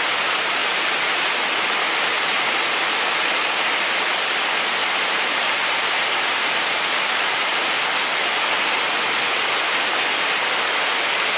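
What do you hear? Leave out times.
Steady rushing of a river running close by, an even hiss that doesn't change.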